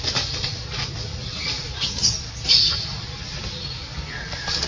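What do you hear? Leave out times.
Short, high-pitched chirps, each falling in pitch, coming irregularly.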